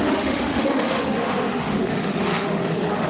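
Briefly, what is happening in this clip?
F-35A Lightning II's Pratt & Whitney F135 jet engine in full afterburner during a maximum-power takeoff and climb into the vertical: loud, steady jet noise with pitch sweeps that fall as the jet passes and climbs away.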